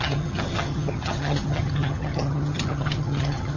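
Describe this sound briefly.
Close-miked wet mouth sounds of eating sauce-dipped king crab meat.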